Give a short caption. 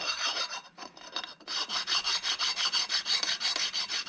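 A small sharpening stone rubbed back and forth in quick strokes over the machined aluminium sealing face of a Cummins ISX VGT turbo actuator housing: a continuous gritty scraping.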